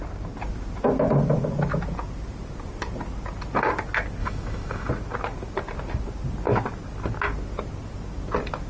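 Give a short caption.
Clear plastic blister pack being handled and pried open: scattered short clicks, snaps and crinkles of the stiff plastic.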